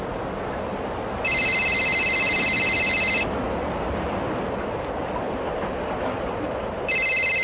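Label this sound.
telephone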